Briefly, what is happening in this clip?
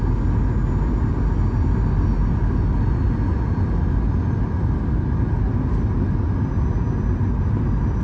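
Cabin noise of a Boeing 737-800 descending on approach, heard from a window seat over the wing: a steady low rumble of airflow and its CFM56-7B turbofan engines, with a faint steady whine above it.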